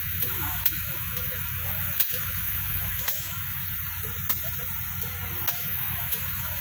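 USATC S160 2-8-0 steam locomotive no. 1702 hissing steam steadily, with a sharp tick about once a second.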